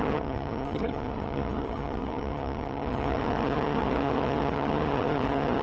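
Cooling fans of rack-mounted servers running: a steady whir with a few steady hum tones over a rushing noise, swelling slightly about three seconds in.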